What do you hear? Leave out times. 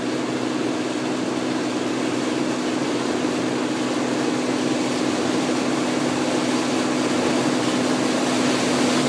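1987 Massey Ferguson 850 combine running under load as it harvests corn: a steady engine and machinery drone with a low hum, growing louder as the combine comes closer.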